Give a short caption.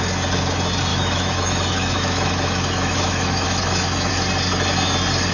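Truck-mounted borehole drilling rig running while it drills: a steady engine drone with a fast, even hammering and hiss from the drill working in the hole.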